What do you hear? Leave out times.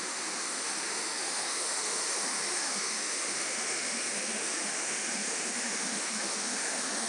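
Waterfall pouring down a stepped rock face: a steady, unbroken rush of water.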